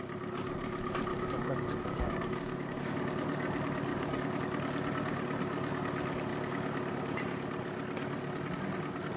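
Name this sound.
outboard motor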